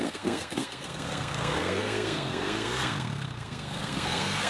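Enduro dirt bike engine revving in short, choppy throttle blips as it works over rocks, then rising and falling in pitch and settling into a steadier note.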